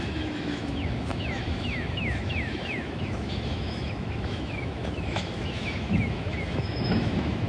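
Distant Peterbilt garbage truck running as a steady low rumble, with a bird giving a series of quick, short falling chirps over it.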